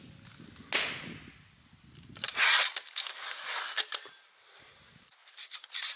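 Repeating slingshot rifle shooting: sharp snaps and clacks of the bands and mechanism, one at the start and one about a second later, then a quick run of them from about two and a half seconds in, and another burst near the end.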